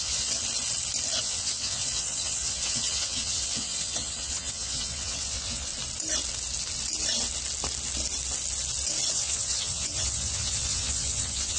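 Sliced onions and cumin sizzling steadily in hot oil in a steel kadai. The metal spatula scrapes and clicks against the pan now and then as they are stirred.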